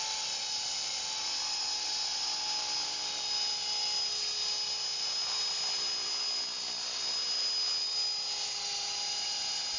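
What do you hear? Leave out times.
CopterX 450SE electric RC helicopter spooling up.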